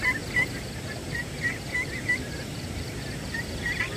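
Night-time animal sounds: a steady, rapidly pulsing high insect trill, with short repeated chirping calls from a small animal coming in small clusters.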